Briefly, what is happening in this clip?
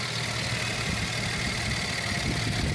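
1991 Toyota 4Runner's 3.0-litre V6 (3VZ-E) engine idling steadily, heard from the open engine bay.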